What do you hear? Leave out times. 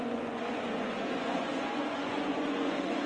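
A pack of Legends race cars racing on a dirt oval, their four-cylinder Yamaha motorcycle engines at high revs. The engines drop and climb in pitch again and again as the cars lift into the turns and accelerate out of them.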